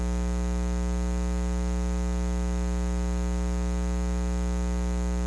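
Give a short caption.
Steady electrical mains hum: a low, unchanging buzz with fainter higher tones stacked above it and a light hiss.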